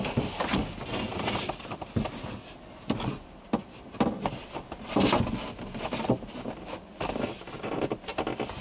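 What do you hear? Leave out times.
Plywood boards being handled and fitted inside a car: faint, irregular knocks, taps and scraping of wood on wood.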